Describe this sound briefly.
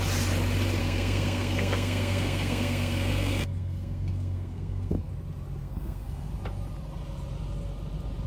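JCB 3DX backhoe loader's diesel engine running under load as the backhoe digs and lifts soil, a steady low drone.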